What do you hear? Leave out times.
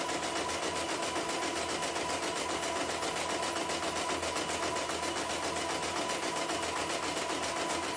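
CNY E900 portable computerized embroidery machine stitching a design: the needle runs at a steady fast rate while the hoop carriage moves the fabric.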